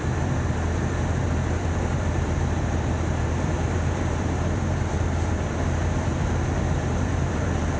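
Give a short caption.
Engine and propeller of a single-engine light airplane in flight, heard inside the cabin as a steady drone.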